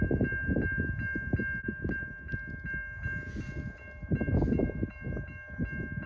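Locomotive bell ringing, struck about two and a half times a second from the start, over the rumble of a passing CN freight train led by SD75I 5680.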